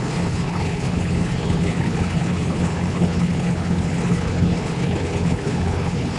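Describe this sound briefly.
Tractor engine sound, running steadily at idle.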